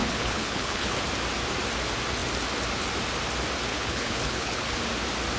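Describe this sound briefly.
Steady rain hissing down.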